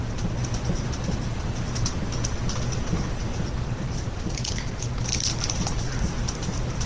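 Plastic and foil packaging rustling and crinkling as it is handled and opened, with a few sharper crackles about two-thirds of the way through, over a steady low hum.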